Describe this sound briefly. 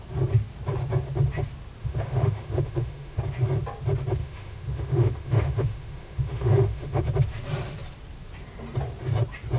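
A fine-tip pen drawing on paper close to the microphone: many short, irregular scratching strokes as small doodle patterns are inked.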